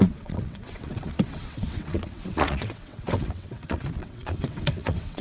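Footsteps and trekking-pole tips knocking on wooden stair planks as hikers climb: a run of irregular clicks and clacks over a low rumble.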